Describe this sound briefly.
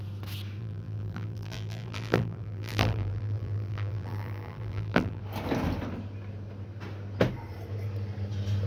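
LG dishwasher motor humming steadily, a low mains-frequency buzz, while the machine is stuck on an E1 error with the motor running hot.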